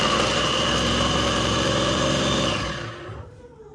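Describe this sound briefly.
Small electric mini food chopper running as its blades mince garlic cloves.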